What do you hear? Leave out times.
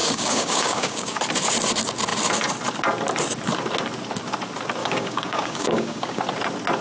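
Rain pattering.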